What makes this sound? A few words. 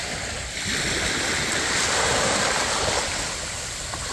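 surf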